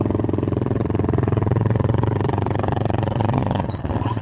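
Quad bike (ATV) engine idling close by, a steady, even running note with rapid regular firing pulses.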